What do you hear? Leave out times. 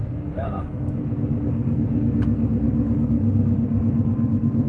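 Semi-truck's diesel engine running steadily at cruising load, heard from inside the cab with road noise.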